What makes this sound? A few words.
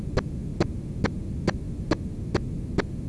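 clicks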